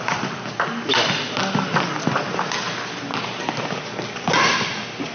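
Badminton rally: sharp, irregular hits of rackets on a shuttlecock, mixed with footfalls on the court, and a high shoe squeak on the court floor just before the end.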